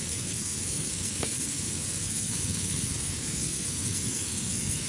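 Steady background hiss with a low rumble, the noise floor of the talk's recording, with one faint tick about one and a half seconds in.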